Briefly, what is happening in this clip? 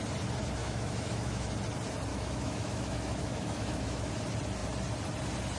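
A large boat's engine running steadily, a low drone with a constant hum, under the loud, even rush of churning wake water behind the stern.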